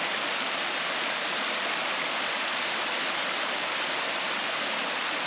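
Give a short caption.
Spring-fed creek water rushing steadily, a loud, even roar with no breaks.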